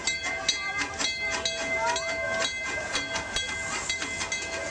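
Small narrow-gauge steam locomotive, the Grand Sierra Railroad's No. 83 'Cordelia K.', rolling slowly past with a steady hiss of steam. Repeated sharp clicks and clanks, about three a second, come from its running gear and the rails.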